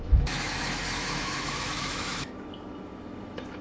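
Water streaming into a glass jar from a refrigerator's water dispenser: a steady hiss that starts about half a second in and cuts off suddenly about two seconds later. A footstep thuds at the very start.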